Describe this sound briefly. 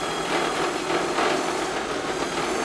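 Epson dot-matrix printer printing.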